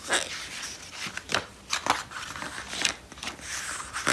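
Pages of a picture book being turned by hand: soft paper rustling and sliding in several irregular swishes.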